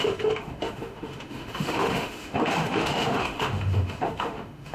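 Irregular knocks, clicks and rustling of someone rummaging through small household items, searching for hairpins.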